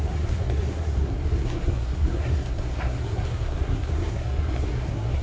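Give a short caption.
Steady low drone of an International semi-truck's MaxxForce 13 diesel engine and road noise, heard inside the cab while cruising at highway speed.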